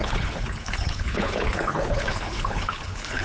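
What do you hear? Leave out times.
Water trickling and splashing around a canoe moving on the river, with many small scattered taps and drips over a low rumble.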